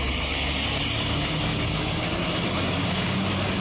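Tour bus's diesel engine pulling past close by: a steady low drone whose pitch shifts slightly, over road noise.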